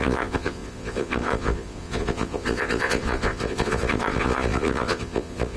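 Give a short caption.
Typing on a Hansung TFG ART mechanical keyboard fitted with Gateron Aliaz 60g switches and SA Oblivion keycaps: a steady, fast run of keystroke clacks.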